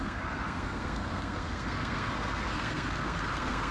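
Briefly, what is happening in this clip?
Road traffic: a steady low rumble.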